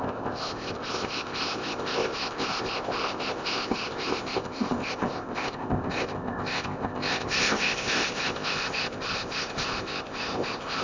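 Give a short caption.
12¼-inch gauge steam locomotive running along the line, with steam hiss over the rumble and clatter of the train.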